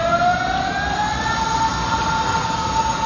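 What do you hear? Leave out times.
Berlin S-Bahn class 481 electric train pulling away.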